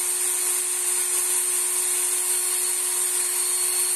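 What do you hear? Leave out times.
Work Sharp Knife & Tool Sharpener running at top speed, a steady whine of its motor and abrasive belt, with a knife blade held against the belt wet with honing coolant.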